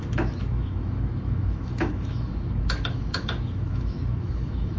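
A few scattered sharp metal clicks of a wrench and socket working under a motorcycle, two of them in quick pairs near the middle, over a steady low hum.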